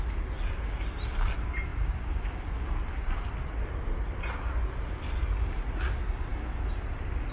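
Steady low outdoor rumble, with a few short, faint crackles scattered through it.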